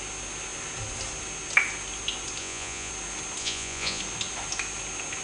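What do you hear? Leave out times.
Egg pakoras deep-frying in hot ghee in a karahi: a faint steady sizzle with scattered sharp pops and ticks while a wire skimmer turns them.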